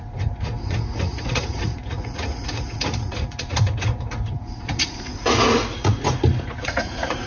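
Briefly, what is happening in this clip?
Scattered small clicks and taps of screwdriver work on a cassette deck's head-shield parts as they are screwed down.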